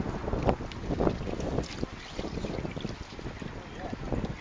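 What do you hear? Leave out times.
Water splashing and sloshing as a wire-mesh basket is moved and lifted through shallow water, in irregular bursts, with wind buffeting the microphone.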